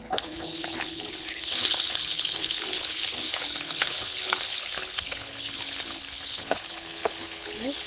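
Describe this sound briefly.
Food frying in hot oil, a steady sizzle with scattered sharp clicks of a utensil stirring.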